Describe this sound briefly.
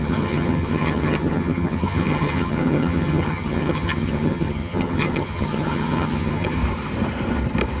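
Dog sled running along a packed snow trail behind its dog team: a steady hiss of the runners sliding on snow.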